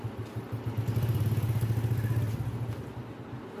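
An engine running with a low, steady pulsing note, growing louder about a second in and easing off after about two and a half seconds.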